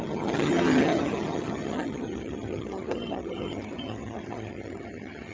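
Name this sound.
motorcycle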